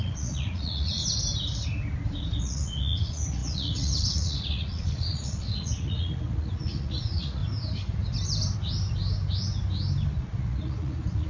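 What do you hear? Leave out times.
Small birds chirping and twittering over and over above a low steady rumble.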